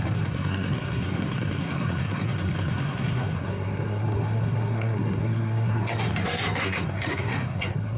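Diesel engine of heavy plant (tractor and backhoe loader) running steadily at a low rumble. About six seconds in comes a quick run of clattering knocks.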